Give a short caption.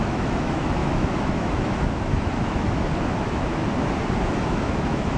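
Spring-runoff river in flood pouring through wide-open dam gates and down a rocky gorge: loud, steady rushing of whitewater.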